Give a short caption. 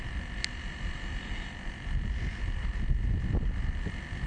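Outdoor unit of a 2 PK split air conditioner running.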